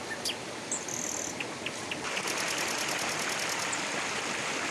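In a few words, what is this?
stream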